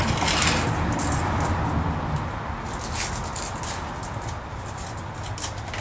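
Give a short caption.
Scattered light clicks and short rustling noises.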